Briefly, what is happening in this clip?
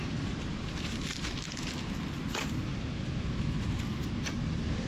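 Low wind rumble on the microphone, with scattered sharp clicks as small bits of litter are picked out of dry sand and debris.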